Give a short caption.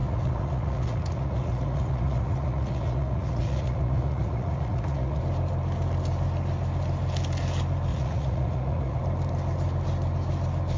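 Tractor engine idling steadily, with dry corn husks crackling and rustling as they are pulled back from an ear by hand, a few sharper crackles now and then.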